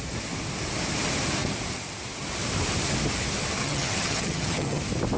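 Hurricane-force wind gusting through trees with driving rain, heavily buffeting the microphone in a loud, steady rush.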